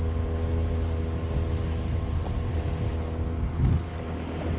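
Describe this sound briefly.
Boat motor running at low speed with a steady low hum.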